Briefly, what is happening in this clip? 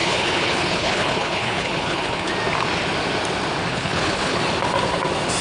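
Soup being stirred with a plastic spoon in a foil-lined cast-iron Dutch oven over campfire coals, against a steady hiss.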